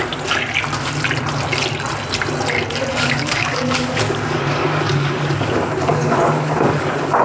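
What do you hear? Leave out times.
Kitchen tap running steadily into a steel sink over wet chopped spinach that is being turned by hand.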